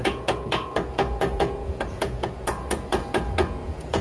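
Rapid, even hammer blows, about five a second, each with a short ringing note.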